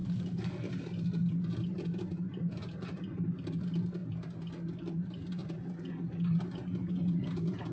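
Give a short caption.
A car's engine and road noise, heard as a steady low hum while driving at an even speed.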